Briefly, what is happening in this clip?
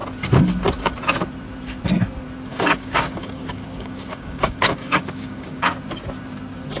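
Scattered small clicks, taps and light rattles as a wah pedal's circuit board and its wires are handled against the pedal enclosure and the desk.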